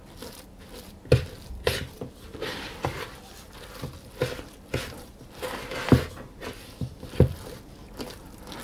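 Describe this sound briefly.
Wooden spoon stirring a thick, stiff cake batter of flour, sugar, egg and tea-soaked currants and sultanas in a mixing bowl: irregular knocks and scrapes of the spoon against the bowl.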